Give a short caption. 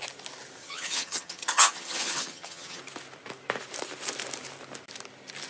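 Plastic packaging and bedding being handled.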